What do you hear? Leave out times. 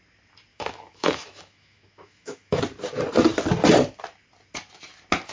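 Handling noises of small diecast model cars: scattered clicks and knocks.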